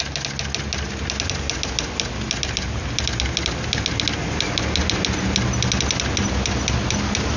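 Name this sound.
typewriter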